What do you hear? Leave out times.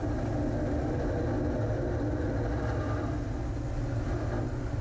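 Snowplow truck running steadily under load, its diesel engine rumbling along with the rush of snow being pushed and thrown as its underbody grader blade clears the road.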